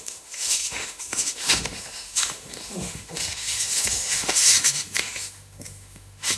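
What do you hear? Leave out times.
Double-sided tape pulled from its roll and snipped with scissors, with paper handled on a tabletop.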